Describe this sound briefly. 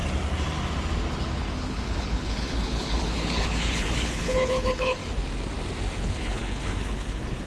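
Cars passing on a wet road with tyre hiss over a steady low rumble.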